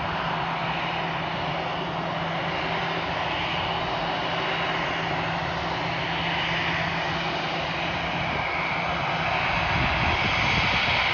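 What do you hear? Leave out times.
Airbus A320 jet engines running at taxi power as the airliner taxis past, a steady whining rush that grows a little louder as it draws near.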